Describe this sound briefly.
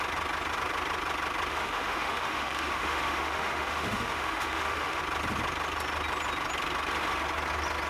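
Train horn: two short blasts.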